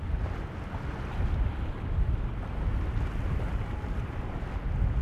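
Steady wind buffeting the microphone, a heavy low rumble over the wash of rough sea water in a boat inlet.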